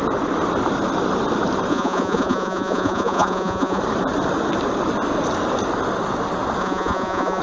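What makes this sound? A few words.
stream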